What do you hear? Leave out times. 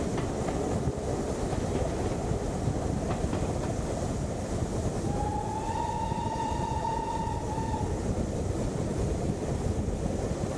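Steam-hauled train running at speed, heard from an open carriage window: a steady rumble and clatter of wheels on rail with scattered clicks.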